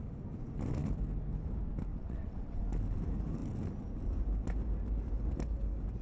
Elm St, Dallas, TX, USA - USA Luggage Bag Drag #11 (Night)
Recorded as part of the 'Put The Needle On The Record' project by Laurence Colbert in 2019.
Texas, United States, 2 October